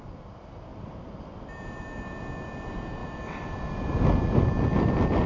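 Wind rushing and buffeting over the microphone of a paraglider pilot's helmet camera in flight, growing stronger about three and a half seconds in. A steady high tone sounds through the middle of it.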